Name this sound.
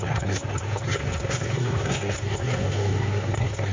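meat grinder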